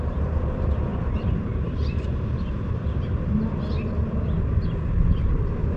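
Low steady background rumble with faint, scattered chirps like small birds calling, and a few light clicks.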